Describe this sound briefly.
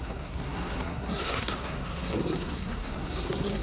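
Eggplant slices sizzling with fine crackles in hot olive oil in a stainless steel pan.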